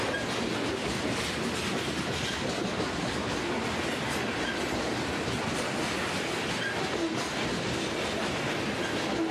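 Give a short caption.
Freight train of covered hopper cars rolling past close by: a steady clatter of steel wheels on the rails, with scattered clicks as the wheels cross rail joints.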